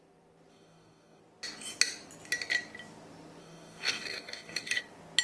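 Fork and knife cutting through soft pancakes, scraping and clinking against a ceramic plate several times in quick, uneven strokes, starting about one and a half seconds in.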